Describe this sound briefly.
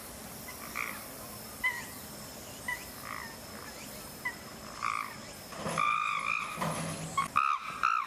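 Chimpanzees calling.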